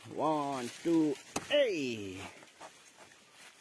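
A person's voice making three short vocal sounds that slide up and down in pitch, with a sharp click just before the third. After that there is only faint scattered rustling.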